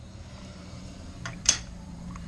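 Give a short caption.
Light handling clicks from the removed 120-volt two-position valve actuator.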